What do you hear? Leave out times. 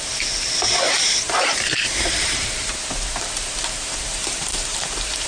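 Thin plastic shrink wrap crinkling and tearing as it is pulled off a sealed trading-card box, amid light clicks and taps of the cardboard box being handled.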